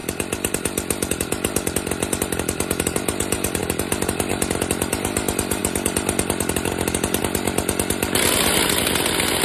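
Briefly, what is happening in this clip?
Two-stroke chainsaw pull-started.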